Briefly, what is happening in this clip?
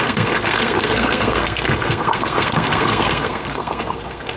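Fish pieces simmering and bubbling in a pan.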